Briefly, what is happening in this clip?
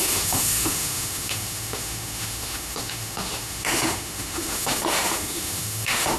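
Onion, tomato and cashew paste sizzling in hot oil in a steel kadai as it is poured in and stirred with a steel ladle.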